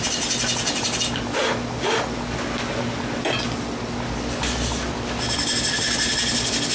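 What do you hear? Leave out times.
Scraping and rubbing on an unfired greenware clay mug as it is cleaned by hand: stretches of rapid, fine scratching strokes with pauses between them and a few light clicks.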